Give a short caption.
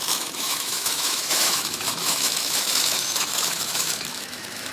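Street-food stall clatter.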